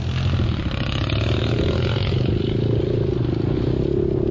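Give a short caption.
Small four-stroke single-cylinder pit bike engine running under way on a trail, its revs rising and dipping a little, with the bike clattering over rough ground.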